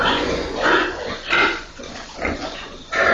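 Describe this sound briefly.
Domestic pigs grunting.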